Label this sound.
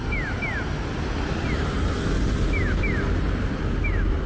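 traffic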